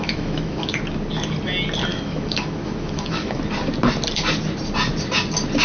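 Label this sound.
dog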